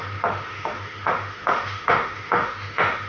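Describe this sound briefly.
Chef's knife chopping a thin egg omelette into strips on a wooden cutting board.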